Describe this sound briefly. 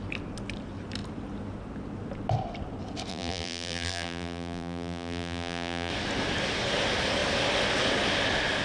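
Silicone spatula stirring and scraping a liquid around a plastic measuring jug: a gritty swishing that swells, fades and swells again.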